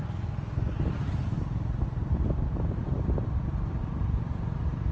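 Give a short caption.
Steady low rumble of a road vehicle in motion, heard from on board: engine and road noise.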